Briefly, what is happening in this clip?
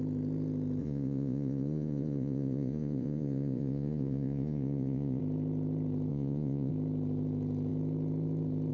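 BMW E30 M3 Group A rally car's 2.3-litre S14 four-cylinder engine idling steadily and loud at close range.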